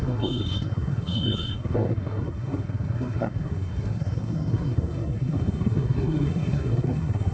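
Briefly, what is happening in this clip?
Steady engine and road noise of a motorcycle ride, heard from on the moving bike.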